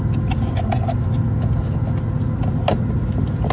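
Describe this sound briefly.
A few sharp plastic clicks and knocks as a red plastic egg carrier and other containers are handled.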